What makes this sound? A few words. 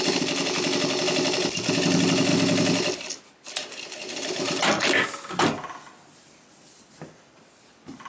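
sewing machine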